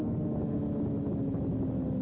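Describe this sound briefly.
Sport bike engine running at speed on a racetrack over a rush of wind noise.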